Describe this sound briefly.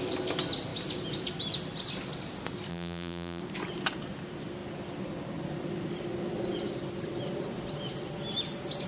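Outdoor lake ambience: many short bird chirps over a steady high hiss.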